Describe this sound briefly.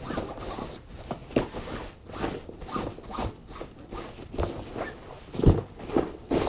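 Fabric backpack being handled and wiped out with a tissue.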